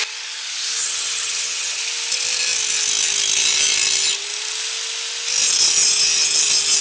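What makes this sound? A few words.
angle grinder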